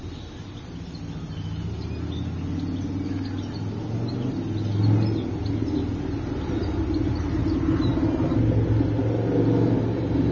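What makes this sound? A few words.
vehicle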